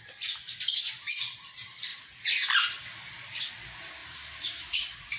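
Sun conure giving a string of short, harsh squawks, with a longer screech about two and a half seconds in that drops in pitch at its end.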